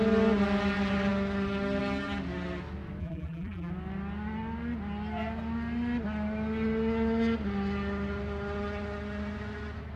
British Motorcycle Grand Prix 2002 ... 125 free practice ... one point stereo mic to minidisk ...
12 July 2002, 09:00